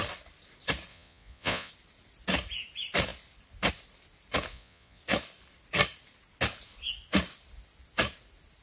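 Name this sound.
chopping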